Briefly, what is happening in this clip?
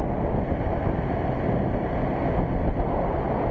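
Wind buffeting the microphone over the steady running of a Suzuki GS500's air-cooled parallel-twin engine, as heard on the move while riding.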